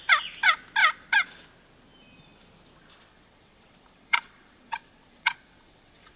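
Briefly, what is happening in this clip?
Wild turkey calling.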